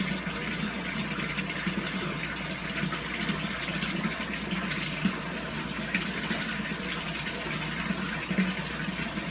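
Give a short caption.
Fingers kneading damp powdered eel feed in a small ceramic dish, the paste being worked as water is mixed in, with small scraping peaks over a steady hiss.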